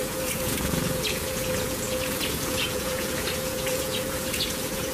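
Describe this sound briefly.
Small birds chirping faintly and irregularly, short scattered chips, over a steady low hum.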